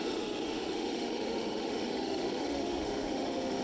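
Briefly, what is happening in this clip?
Simulated V8 engine sound played by a Reely sound module's speaker aboard a 1:10 Traxxas TRX-4 Ford Bronco RC crawler.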